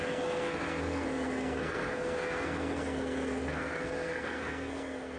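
Loud ship engine noise: a steady droning rumble with a low, slightly wavering hum, fading away near the end. It is shipping noise that drowns out a singer.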